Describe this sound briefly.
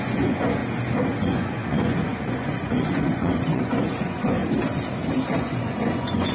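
Tokyo Metro 6000 series electric train passing close by.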